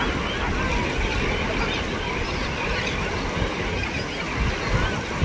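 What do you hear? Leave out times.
A flock of seabirds calling over the water, many short overlapping calls, with wind buffeting the microphone and the wash of surf.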